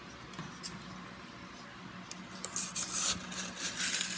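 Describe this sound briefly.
Steady low hum with a few small clicks and taps.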